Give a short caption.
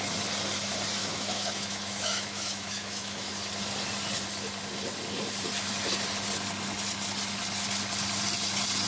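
High-pressure water jet from a pressure-washer hose spraying the metal engine and iron cage wheels of a walk-behind tractor: a steady hiss of spray, with a steady low hum underneath.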